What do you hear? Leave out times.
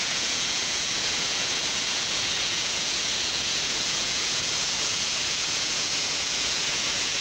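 Steady hiss of steam escaping from a South African Railways class 15F steam locomotive, even and unbroken.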